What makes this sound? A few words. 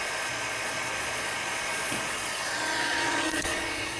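heat gun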